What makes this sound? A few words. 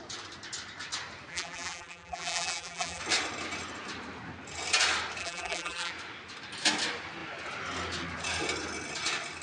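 metal clanking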